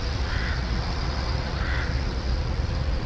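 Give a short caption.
Cessna 414A Chancellor's twin turbocharged piston engines running at low power as the aircraft taxis, heard as a steady low drone.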